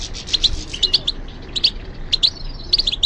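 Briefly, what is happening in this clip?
European goldfinch singing: long runs of fast, twittering high notes and trills, broken by a few brief pauses.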